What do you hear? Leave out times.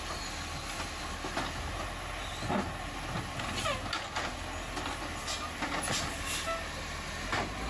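Acco side-loader garbage truck idling while its hydraulic arm lifts and tips wheelie bins into the hopper, with repeated knocks and clatter of bins and rubbish.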